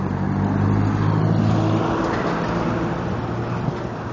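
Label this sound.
vehicle engine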